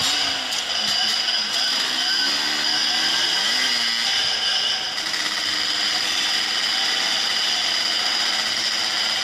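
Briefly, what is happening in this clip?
Motorbike engine heard from a camera mounted on the bike, its pitch rising and falling as the bike pulls away and accelerates.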